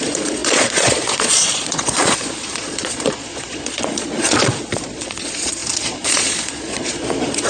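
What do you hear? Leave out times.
Hands pressing, folding and stretching thick green slime, giving an irregular crackling with sharp pops.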